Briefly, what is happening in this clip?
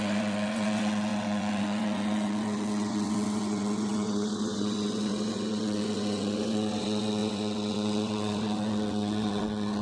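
A small engine or motor running at one steady speed, giving an unbroken even hum that begins abruptly.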